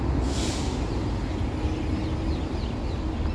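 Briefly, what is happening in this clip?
Street traffic going by.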